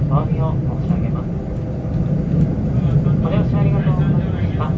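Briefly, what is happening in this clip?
Steady low running hum of a KiHa 85 diesel railcar rolling slowly into the station, heard from inside the car. An onboard PA announcement voice comes and goes over it.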